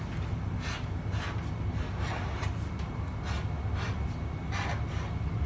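Felt-tip marker writing letters on a sheet of paper: a series of short, faint scratchy strokes, one for each pen stroke, over a low room hum.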